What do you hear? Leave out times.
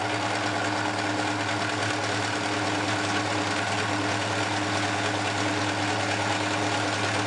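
Milling machine running a four-insert face mill across a tough steel parting-off blade, a steady cutting noise over the spindle's hum.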